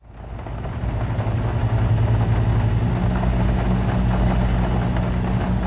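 A steady low rumbling drone with a deep hum, fading in about half a second in.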